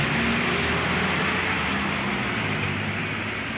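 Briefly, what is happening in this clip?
A car passing by.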